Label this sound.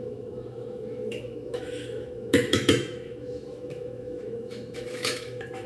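spoon on dish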